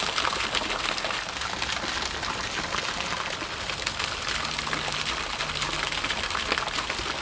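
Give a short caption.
Garden pond fountain splashing steadily: a constant, rain-like patter of falling water.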